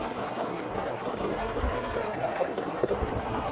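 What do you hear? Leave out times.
Food sizzling in a stainless frying pan, with a few light clicks of a spatula.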